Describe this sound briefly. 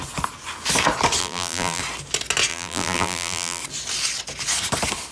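Pages of a paperback book being flipped through by hand.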